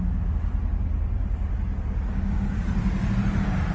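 Steady low hum inside the cabin of a 2012 Nissan Rogue, its 2.5-litre four-cylinder idling.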